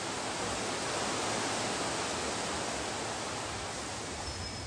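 Waterfall rushing: a steady, even rush of falling water that swells slightly early on and then slowly eases off.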